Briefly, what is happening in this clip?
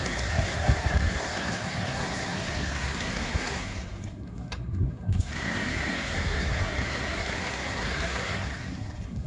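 Electric fillet knife running with a steady motor buzz as its blades cut fillets from crappie.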